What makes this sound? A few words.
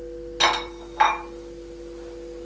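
hum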